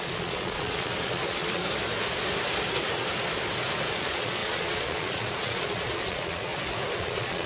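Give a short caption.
Steady rush of water from a mountain stream cascading over rocks into a rock pool.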